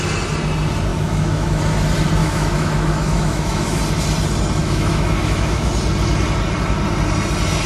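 Steady, unbroken mechanical hum of running machinery: a low engine-like drone over a continuous rushing noise.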